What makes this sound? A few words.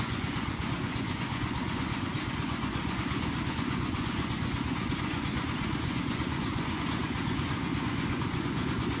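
engine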